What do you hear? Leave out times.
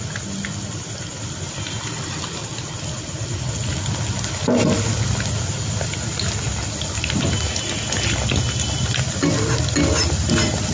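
Battered ridge gourd slices deep-frying in hot oil.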